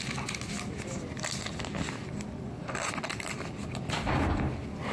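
Clear plastic card sleeve crinkling and clicking as a trading card is handled and slid into it, with a louder soft thump a little after four seconds in.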